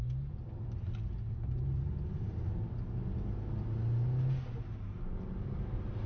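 Turbocharged 2.0 L four-cylinder of a big-turbo (Garrett GT3071R) VW Mk6 GTI heard from inside the cabin, accelerating hard in three pulls. The pitch climbs and drops back between pulls as it upshifts, over steady loud tire noise from Toyo R888R semi-slicks.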